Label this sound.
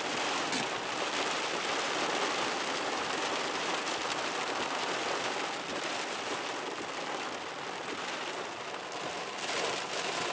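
rain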